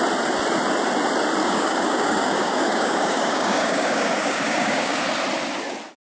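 Swollen, muddy river running fast over rapids: a steady rush of water that cuts off suddenly near the end.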